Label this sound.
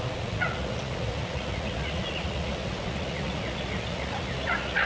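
wild turkey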